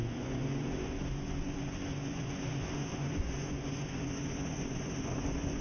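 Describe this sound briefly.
Tow boat's engine running at speed under a rush of wind and churning wake water.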